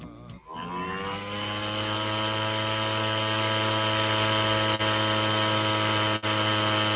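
A single long held note, rich in overtones, swelling in with a slight rise in pitch about half a second in and then held steady, played back over a video call. It briefly drops out twice.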